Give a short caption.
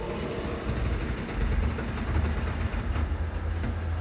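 Tyre-changing machine in use: metal clanks and knocks.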